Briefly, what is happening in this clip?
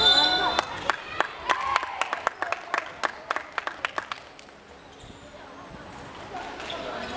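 Indoor volleyball rally: players and supporters shouting and cheering, with sharp ball strikes.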